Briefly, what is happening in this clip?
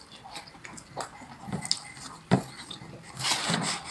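A person biting into and chewing sauced Korean-style fried chicken, quiet and close, with scattered wet mouth clicks.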